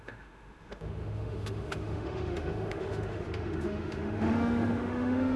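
Golf cart running as it drives: a steady low motor hum that starts about half a second in, with a whine that rises in pitch and gets louder about two-thirds of the way through as it speeds up.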